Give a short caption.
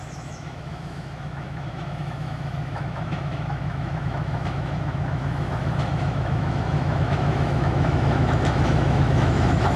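Diesel locomotive approaching, its engine's low rumble with a fine rapid pulse growing steadily louder.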